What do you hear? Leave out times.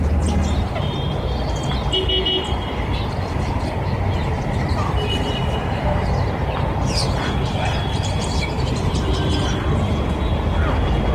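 Birds chirping and tweeting in short scattered calls, with sharp clicks here and there, over a steady low rumble.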